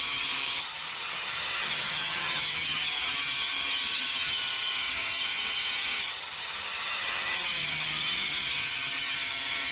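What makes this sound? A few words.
angle grinder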